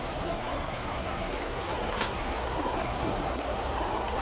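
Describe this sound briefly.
Honey bees buzzing around eucalyptus blossoms: a faint hum that wavers in pitch, over a thin steady high tone, with a few sharp ticks.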